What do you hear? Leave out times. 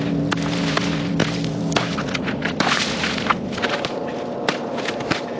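Hatchet chopping into lake ice.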